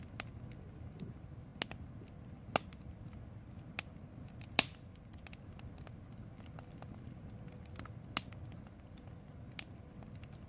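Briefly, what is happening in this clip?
Wood campfire of split logs crackling, with irregular sharp pops over a low steady hiss.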